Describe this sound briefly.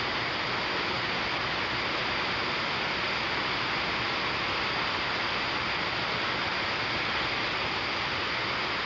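Steady rain falling during a thunderstorm, an even hiss.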